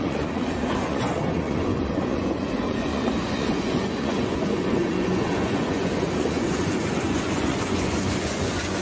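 Freight train cars (tank cars, covered hoppers and boxcars) rolling past at close range, their steel wheels running steadily on the rails.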